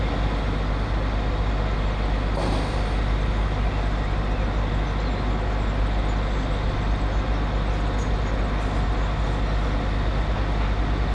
Soundscapes > Urban
Exterior ambience of a work building. Birds around. Recorded from the balcony at the 5th floor of the Gran Hotel in Peñíscola (Spain), uneven room (not with sea view). Sony PCM-M10 (with Rycote's windfur). ··································································· Ambiente Exterior de una obra. Pájaros piando. Grabado desde el balcón del quinto piso del Gran Hotel de Peñíscola (España), habitación impar (no da al mar). Sony PCM-M10 (con el antiviento de Rycote).